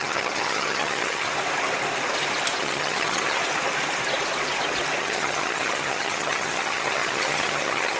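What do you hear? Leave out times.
A river flowing steadily, a constant rushing of water without a break.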